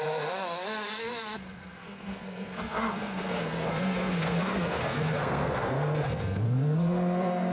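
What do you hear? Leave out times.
Rally cars at full speed, one after another. Their engines rise and fall in pitch again and again as the drivers accelerate, lift and change gear, with tyre noise on the loose surface.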